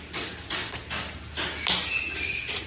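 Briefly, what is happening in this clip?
Clear glitter slime being kneaded and squeezed by hand, giving irregular sharp clicks and pops as air caught in it bursts, with softer sticky squishing between.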